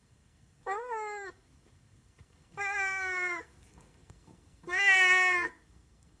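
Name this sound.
cat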